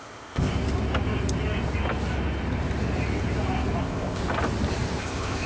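Steady low rumble of engine and road noise inside a moving car. It starts abruptly under half a second in, after near quiet, with a few faint clicks over it.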